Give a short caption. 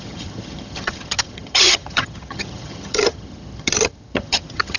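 Cordless drill running in short bursts, boring pilot holes and driving screws into an MDF board, with clicks and knocks from handling the board and tools in between.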